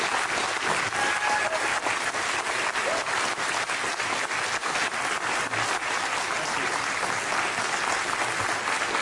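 Audience applauding steadily, many hands clapping at the end of a speech.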